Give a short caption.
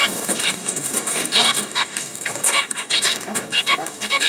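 A pair of zebra finches calling: a steady run of short, nasal, beeping calls.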